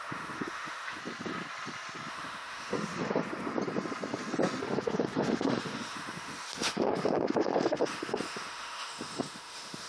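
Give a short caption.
RC model airplane's motor and propeller buzzing as it flies past.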